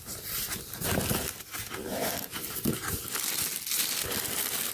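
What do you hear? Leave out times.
Tissue paper and paper wrapping crinkling and rustling as a sneaker box is unpacked.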